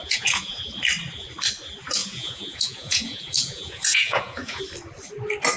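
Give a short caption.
People eating with their fingers close to the microphone: small clicks of fingers and food on plates, and chewing.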